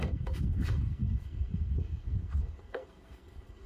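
Handling noise from a plastic tail-light unit being pressed and shifted in the hands: a low rumble with a few sharp plastic clicks, dying away about three seconds in.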